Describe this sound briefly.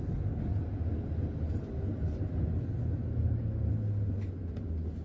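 Konstal 105Na tram heard from inside the car while moving slowly: a steady low rumble from the running gear, with a faint gear-transmission whine falling slowly in pitch as the tram slows.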